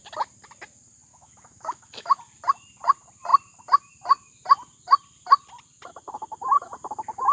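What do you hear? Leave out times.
White-breasted waterhen calling.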